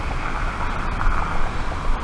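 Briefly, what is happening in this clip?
A car passing on the road alongside.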